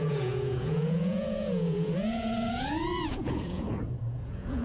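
FPV quadcopter's brushless motors and propellers whining, the pitch rising and falling with the throttle. A little after three seconds in the pitch climbs sharply, then the sound drops away as the throttle is cut, and the motors spool up again near the end.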